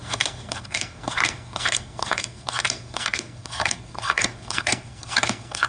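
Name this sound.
playing cards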